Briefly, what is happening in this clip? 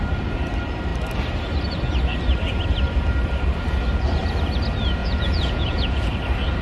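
Amtrak diesel locomotive standing and idling.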